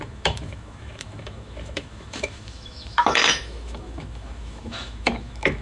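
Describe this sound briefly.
Wooden dowel and metal lathe parts handled by hand.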